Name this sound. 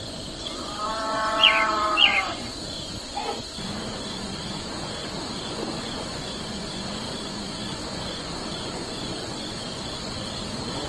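cow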